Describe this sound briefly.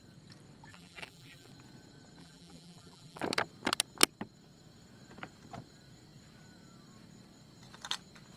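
Steady high insect chorus with a fine pulsing trill throughout. Over it come sharp knocks and clicks from camp gear being handled.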